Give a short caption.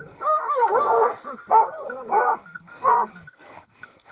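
Hunting dogs barking and baying, a string of loud calls with short pauses, as they seize and hold a wild boar.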